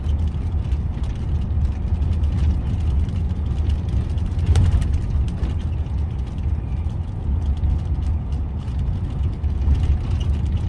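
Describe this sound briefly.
Steady low engine and tyre rumble inside a vehicle driving along a rough, narrow country lane.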